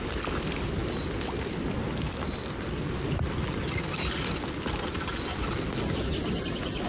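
Spinning reel being cranked to bring in a hooked trout, its gears whirring with fine clicking, over a steady hiss of rain. A single sharp knock about three seconds in.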